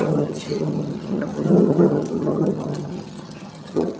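Indistinct voices and shuffling of a roomful of people settling into silence, dying away over the last second or so. A single sharp knock comes right at the end.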